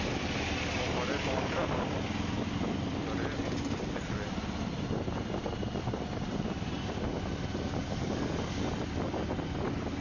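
Auto-rickshaw engine running steadily as it drives through traffic, heard from inside the open passenger cabin with road noise.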